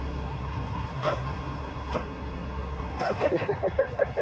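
An animal calling once, then from about three seconds in giving a rapid, regular series of short calls, several a second, over a steady low hum.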